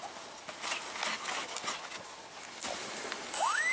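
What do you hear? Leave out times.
Electric motor and propeller of a foam RC model plane spinning up at launch.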